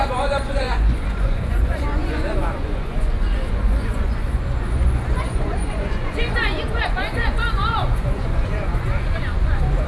Yangpu Park, Shanghai - Markets
Bazaar at the park entrance plaza, Cries sell vegetables, Traffic Sound, Binaural recording, Zoom H6+ Soundman OKM II
26 November, ~11:00